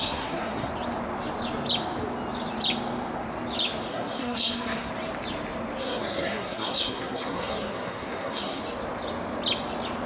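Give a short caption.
Rose-ringed parakeet calling.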